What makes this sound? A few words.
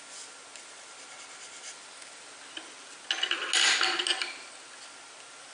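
handling noise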